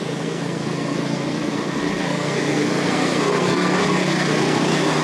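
A motor vehicle running nearby: a steady engine hum with road noise that grows louder for about four seconds and then holds.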